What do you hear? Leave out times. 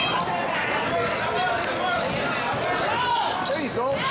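Indoor basketball game: a ball bouncing on the court, sneakers squeaking and players and spectators calling out, echoing in a large hall.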